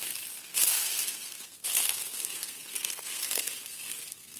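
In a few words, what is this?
dry leaves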